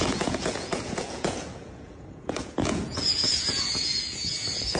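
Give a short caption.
Aerial fireworks going off: a quick run of sharp bangs from bursting shells.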